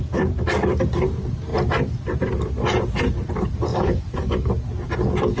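A nylon barbed elbow fitting being threaded by hand into a drilled hole in a clear plastic container: a run of irregular small plastic clicks and scrapes as it turns.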